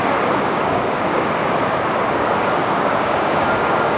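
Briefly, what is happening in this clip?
Steady airport apron noise: an even rumble and hiss with no distinct events.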